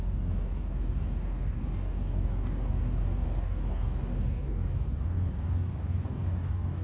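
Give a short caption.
Diesel semi-truck engine idling: a steady low rumble.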